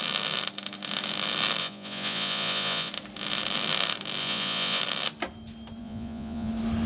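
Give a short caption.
MIG welder arc crackling as a bead is laid overhead on a steel boat hull plate.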